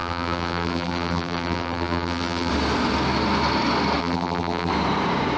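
City street traffic with a heavy motor vehicle driving past, growing to its loudest a little past halfway and then easing off, over a steady rumble of traffic.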